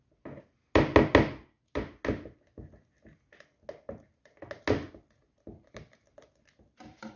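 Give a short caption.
A kitchen utensil stirring a thick quark and yogurt cream in a bowl, knocking and tapping irregularly against the bowl.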